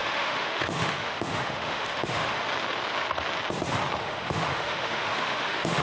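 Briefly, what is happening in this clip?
Daytime fireworks barrage.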